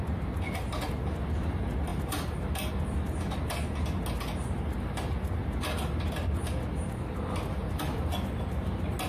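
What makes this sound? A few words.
hose clamp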